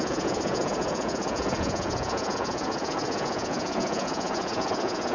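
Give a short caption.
Accucraft Southern Pacific F-4 live-steam 2-10-2 model locomotive running with a train of goods wagons: a steady hiss of steam with running and rail noise.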